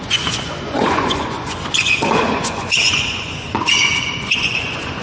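Tennis rally on a hard court: sharp racket strikes and ball bounces come every half second to a second. Short high squeaks of shoes on the court come between the shots.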